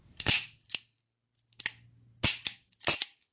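Ruger GP100 .357 Magnum revolver dry-fired with double-action trigger pulls. About five sharp metallic clicks at uneven spacing, some followed closely by a lighter click.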